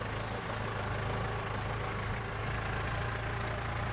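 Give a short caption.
A red farm tractor's diesel engine running steadily at low speed as it drives along a muddy track.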